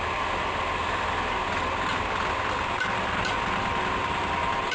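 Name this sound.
tapping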